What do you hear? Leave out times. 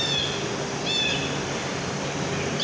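A bird calling over and over.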